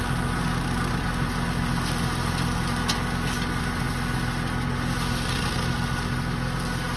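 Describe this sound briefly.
Kioti compact tractor's diesel engine running steadily under load, driving a BG AGL125F flail mower through tall grass.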